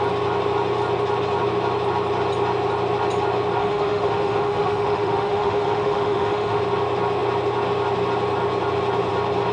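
Metal lathe running steadily while boring out a drive pulley, its motor and gearing giving a constant whine over a low hum.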